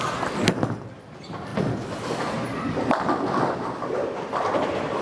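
Bowling ball thrown down a wooden lane: a thud as it meets the lane, a stretch of rolling, then a sharp crash into the pins about three seconds in and pins clattering for a strike.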